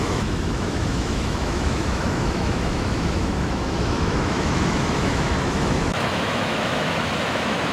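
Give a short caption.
Steady rushing of a waterfall pouring over a mill dam.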